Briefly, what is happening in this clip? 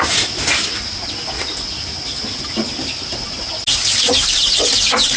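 Cleaver chopping on a thick wooden chopping board.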